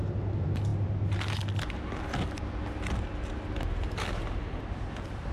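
Groceries being set into a shopping basket right next to the microphone: a series of knocks and crinkles as the bottles and packages go in, the sharpest about two seconds in. Under them a steady low hum stops about one and a half seconds in.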